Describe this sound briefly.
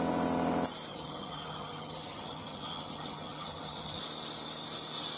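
Parkside PPSK 40 A1 plasma cutter cutting 5 mm steel: a loud steady hiss of the plasma arc and air jet over the hum of the machine's built-in compressor.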